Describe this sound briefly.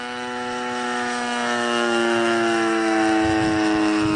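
JC Evo 28cc two-stroke gasoline engine running in a flying radio-controlled model airplane, its propeller note rising and falling in pitch as the plane manoeuvres.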